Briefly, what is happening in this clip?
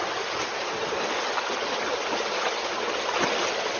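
Steady rush of falling water from a waterfall, an even hiss without breaks.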